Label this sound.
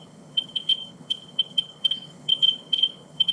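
Geiger counter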